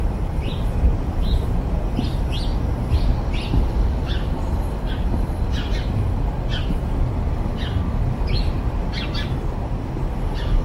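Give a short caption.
Small birds chirping.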